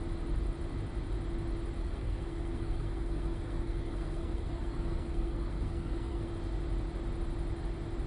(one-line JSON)
{"title": "Sobieskiego housing complex - bench in front of laundry", "date": "2019-08-11 21:45:00", "description": "(binaural recording) recorded in front of a laundry. hum of commercial washing machines. employees talking a bit. (roland r-07 + luhd PM-01 bins)", "latitude": "52.46", "longitude": "16.91", "altitude": "95", "timezone": "Europe/Warsaw"}